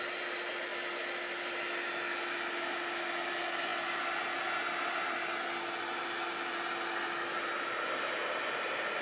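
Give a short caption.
Craft heat gun blowing hot air steadily onto a paper butterfly to melt embossing powder.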